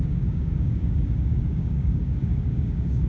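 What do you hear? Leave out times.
Steady low cabin rumble of an Airbus A320-232 in flight, heard from a window seat over the wing: its IAE V2500 engines and the airflow over the fuselage.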